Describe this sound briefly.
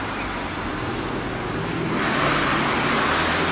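Street traffic noise.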